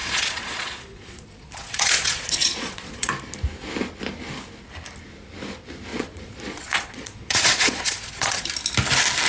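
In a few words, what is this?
baking soda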